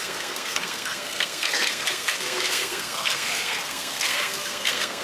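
Scrambled eggs sizzling on a large flat pan while two metal spatulas scrape and chop through them, the scraping strokes coming about once a second over the steady sizzle.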